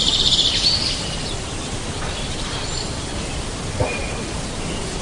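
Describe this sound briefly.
Steady outdoor background noise.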